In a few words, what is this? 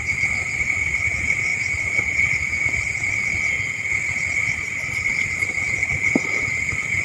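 insects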